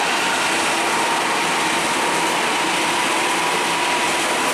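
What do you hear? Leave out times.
KRL Commuter Line electric train passing close by.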